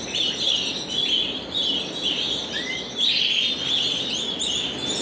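Spanish Timbrado canaries chirping in a continuous, overlapping chatter of short high notes, with one brief rising whistle about three seconds in.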